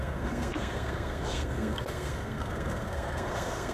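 Steady low background rumble of an outdoor skatepark, with a faint click just under a second in and a sharper click about two seconds in.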